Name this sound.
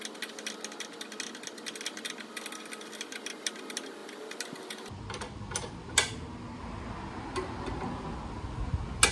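ratchet wrench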